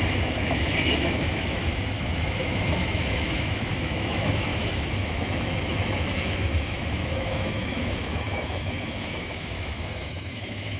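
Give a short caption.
Loaded container wagons of a freight train rolling past at close range: a steady rumble with the clatter of steel wheels over the rails, going on throughout.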